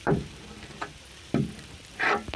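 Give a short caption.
Metal putty knife (spatula) spreading silicone caulk thinly across a solar panel's cracked vinyl backing.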